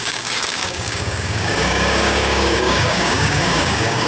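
Plastic bag crinkling under a hand sorting small parts, then a low engine rumble that swells in about one and a half seconds in and holds steady, louder than the crinkling.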